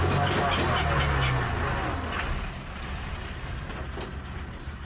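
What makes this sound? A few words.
truck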